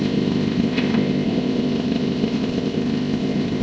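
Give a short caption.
A small engine running steadily at idle, an even hum with a fine regular pulse. A couple of faint knocks come through it.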